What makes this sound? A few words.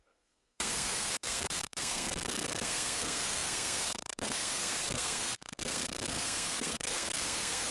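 static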